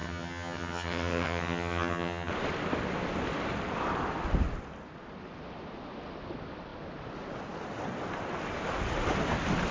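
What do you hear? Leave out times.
Surf washing and foaming over the jetty's rocks, with wind buffeting the microphone in low thumps.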